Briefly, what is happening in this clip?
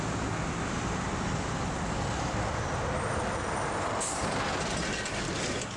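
Road traffic on a city avenue: cars and trucks passing with their engines running, a steady wash of tyre and engine noise.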